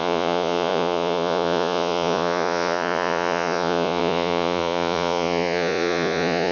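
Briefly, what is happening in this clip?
Handheld gas-canister blowtorch flame burning with a steady hiss.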